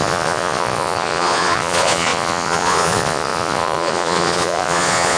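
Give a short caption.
Electric RC off-road buggies racing on an indoor carpet track: thin high motor whines rise and fall as the cars accelerate and brake, over a steady wash of noise in the hall.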